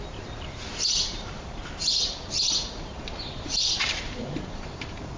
Herxheim bei Landau (Pfalz), Deutschland - Morgenstimmung in Hayna
Eine Straße wird gefegt. Ein Getränkelieferant entlädt seinen Wagen. Ein LKW fährt vorbei- Vogelgezwitscher.
Germany